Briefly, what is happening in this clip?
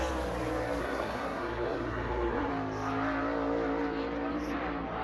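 Winged sprint car's V8 engine at speed, lapping a paved oval: its note rises and falls in long swells as it runs the straights and corners. The car stays loud throughout.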